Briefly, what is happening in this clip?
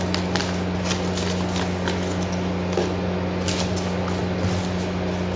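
Paper instruction sheets being unfolded and handled: irregular rustling and crinkling with a few light taps.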